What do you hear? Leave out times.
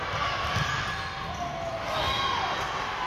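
A basketball game in a gym: the ball bouncing with repeated low thumps, high sliding squeaks, and crowd voices echoing in a large hall.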